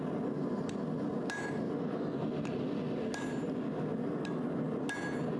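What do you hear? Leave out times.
Hand hammer striking hot railroad-spike steel on an anvil to make a half-face set down.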